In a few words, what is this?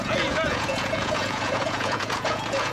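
crowd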